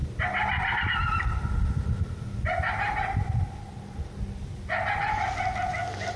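A coyote giving three long barking calls about two seconds apart. Each opens harsh, then trails into a drawn-out, slightly falling tone. Low rustling noise runs underneath.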